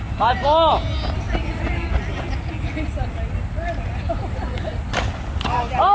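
A loud spectator shout about a second in over faint chatter and a steady low outdoor rumble, then the sharp crack of a baseball bat hitting the ball about five seconds in, followed by another shout as the batter runs.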